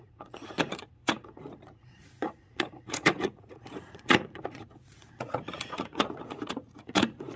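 Irregular small clicks and taps from an O-scale model passenger coach being handled by hand on the track, several a second, the sharpest a few seconds in.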